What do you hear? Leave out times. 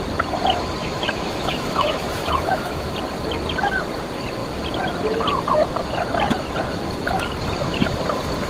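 Outdoor ambience of many birds calling: short chirps and calls, scattered and overlapping throughout, over a faint steady background noise.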